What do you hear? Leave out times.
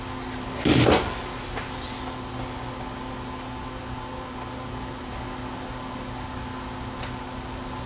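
Scattered sharp clicks and taps of small hand tools on a circuit board and workbench while a capacitor is soldered in and its leads are snipped.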